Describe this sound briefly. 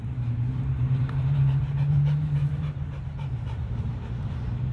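Dog panting hard while chasing bubbles.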